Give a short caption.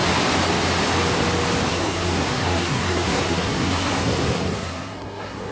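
Wind buffeting the microphone over the rush of churned wake water beside a moving lake steamer, with a steady low engine hum underneath.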